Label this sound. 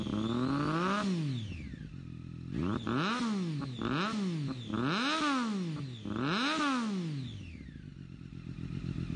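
motorcycle exhaust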